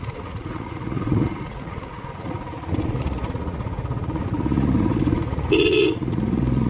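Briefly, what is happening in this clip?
Royal Enfield Classic 350 single-cylinder engine running under way, its revs rising and falling with the throttle.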